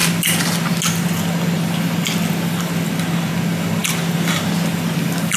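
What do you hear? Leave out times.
Close-mic eating sounds: fried chicken being bitten and chewed, with scattered sharp crunches and mouth clicks.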